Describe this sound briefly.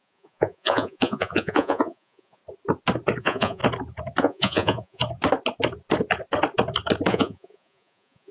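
Typing on a computer keyboard.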